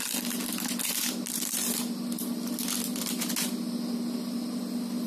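Foil wrapper of a chocolate bar crinkling and rustling as it is peeled open by hand, a run of crackles that stops about two-thirds of the way through. A faint steady hum lies underneath.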